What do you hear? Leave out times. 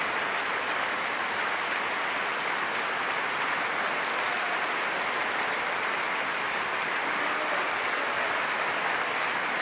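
Large concert-hall audience applauding steadily, with no let-up.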